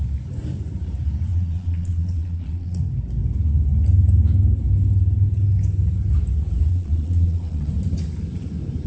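A low, uneven rumble that swells about three seconds in and eases off near the end, with faint scattered clicks above it.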